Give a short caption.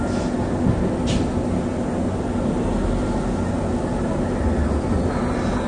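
Fireworks display: a steady, dense rumble of firework shells being launched and bursting.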